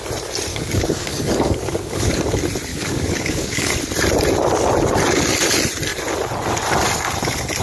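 Wind rushing over the microphone during a downhill ski run, with the skis hissing and scraping over packed snow, swelling and easing in surges.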